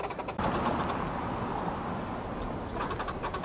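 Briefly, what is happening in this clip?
Fox squirrel giving its alarm call.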